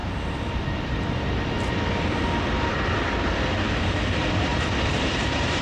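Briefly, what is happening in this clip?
Airbus A350 airliner's Rolls-Royce Trent XWB engines at take-off power as it accelerates down the runway.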